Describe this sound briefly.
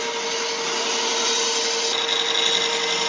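Band saw running and cutting through a wooden board, the blade rasping steadily in the wood over a steady hum.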